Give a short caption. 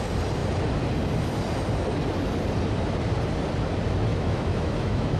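Freight train cars rolling past close by, their wheels squealing high and steadily over the rumble of the train.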